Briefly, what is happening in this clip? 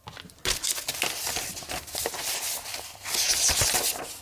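Sheets of printed scrapbook paper rustling and crinkling as they are handled and shuffled by hand.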